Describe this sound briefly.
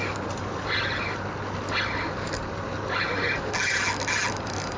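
Spinning fishing reel being handled and turned close to the microphone: irregular clicks, rattles and scrapes of the reel and rod, over a steady low hum.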